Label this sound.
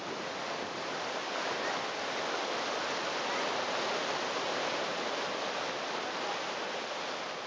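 river rapids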